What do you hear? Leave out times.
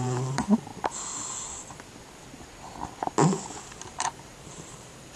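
Sleeping tabby cat breathing noisily in its sleep.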